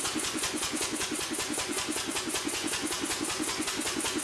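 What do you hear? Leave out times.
A Witte stationary gasoline engine from about 1925 running steadily, with a fast, even beat of firing and clatter. The beat falters briefly a few times.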